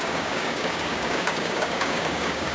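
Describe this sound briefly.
Steady rain patter, an even hiss flecked with fine drops.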